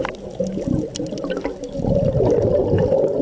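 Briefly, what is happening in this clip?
Scuba regulator exhalations heard underwater.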